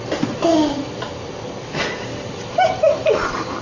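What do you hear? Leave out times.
A baby babbling: a few short vocal sounds.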